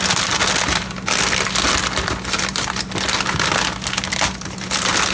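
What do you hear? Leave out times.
Zip-top plastic bag of flour and seasonings crinkling as it is shaken and worked by hand to mix the coating, a dense crinkling for most of the time.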